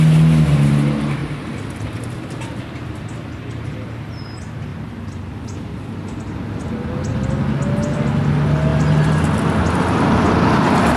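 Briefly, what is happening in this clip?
Street traffic.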